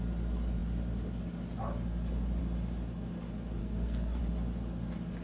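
A steady low mechanical hum runs throughout, with a few faint soft crunches as a lettuce-and-jalapeño taco is bitten and chewed.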